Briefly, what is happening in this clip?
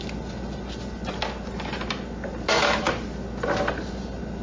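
Plastic-gloved hands rubbing a microfiber cloth over a printer's plastic casing, after scattered crinkles and clicks from handling the glove, cloth and spray bottle.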